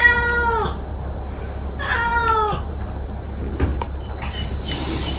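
Five-month-old Maine Coon kitten meowing twice, about two seconds apart, each meow a held note that falls in pitch at the end.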